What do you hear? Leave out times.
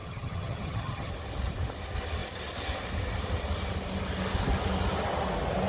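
South Western Railway Siemens Desiro electric multiple unit approaching and drawing close, its running noise growing steadily louder.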